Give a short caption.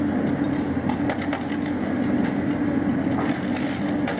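A heavy demolition machine's diesel engine running steadily, with timber cracking and splintering at intervals as the building's wooden structure is broken up.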